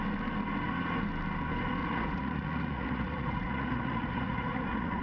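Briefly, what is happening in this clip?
Mini swamp buggy's engine running steadily as it drives, its pitch rising and falling a little with the throttle.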